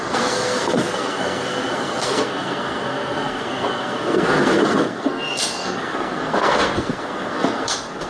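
Semi-automatic bottle labeling machine running with a steady mechanical whir. About six sharp clacks and knocks come as plastic bottles are set into the machine, rolled under its pressure roller and lifted out, with a louder rustling clatter about halfway through. A thin high whine sounds from about a second in to about four.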